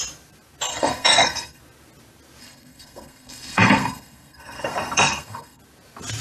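Glass mug and plastic jug being set down and handled on a stone countertop: a handful of short clinks and knocks, the loudest about a second in and about three and a half seconds in.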